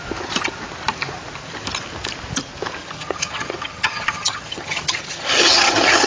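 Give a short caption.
Metal spoon and fork clicking and scraping against a plate while a person eats.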